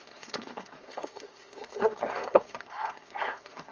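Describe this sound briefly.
Magazine pages and loose paper cut-outs rustling and crackling as they are handled, shuffled and laid down on a desk.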